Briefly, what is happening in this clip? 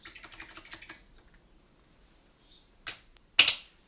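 Irregular light clicks and taps, like typing on a keyboard.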